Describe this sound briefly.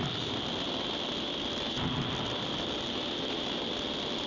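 A 5-ton electro-hydraulic closed-die forging hammer running with a loud, steady high hiss and whine.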